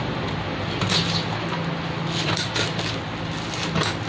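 Scissors snipping through the plastic wrap and cardboard of a shipping box, with three sharp snips: about a second in, at about two and a half seconds and near the end, over a low steady hum.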